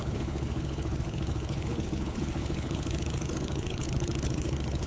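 Small wooden fishing boat's engine running steadily at low speed, a constant low hum.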